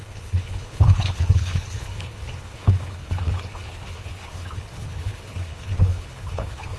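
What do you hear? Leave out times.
Sea kayak being paddled through choppy water.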